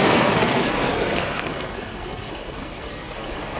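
Ocean surf washing onto a beach: a hiss of breaking water that comes in all at once and slowly dies away.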